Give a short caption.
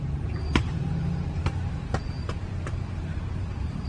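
Rain falling, with scattered louder drips ticking close by, over a low steady rumble.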